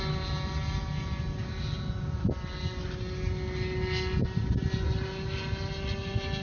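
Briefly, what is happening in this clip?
Two-stroke OS .46 glow engine of a radio-controlled model airplane in flight, a steady buzzing note.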